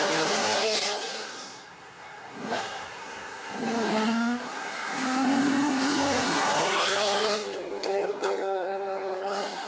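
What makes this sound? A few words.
car exhaust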